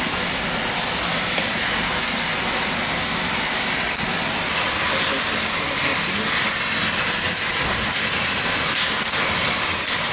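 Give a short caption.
A motorcycle burning.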